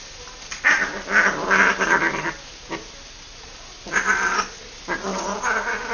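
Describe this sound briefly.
Siamese cat meowing and yowling.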